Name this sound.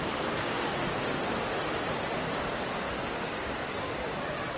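stream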